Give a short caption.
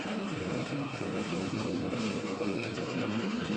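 Airbus A320-216's twin CFM56 jet engines at takeoff thrust, growing steadily louder as the jet lifts off and climbs past overhead. A high engine whine slides down in pitch as it goes by.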